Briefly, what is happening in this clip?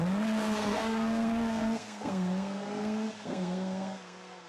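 Rally car engines revving hard through tight bends, pitch climbing and dropping again and again with gear changes and lifts off the throttle. The passes are cut together.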